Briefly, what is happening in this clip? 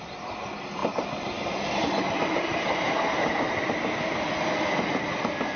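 Class 345 (Bombardier Aventra) electric multiple unit running past close by, a steady whine over the rumble of its wheels.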